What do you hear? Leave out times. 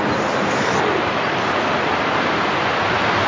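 Corsican red deer stag belling in the rut, marking his rutting ground.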